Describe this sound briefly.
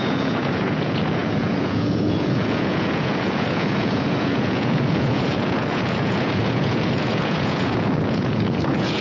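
Bajaj Pulsar NS 125 single-cylinder engine revving.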